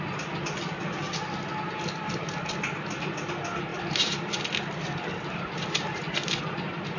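Steady low hum with scattered light clicks and ticks, most of them in the second half, from hands handling a small plastic drink packet and a knife.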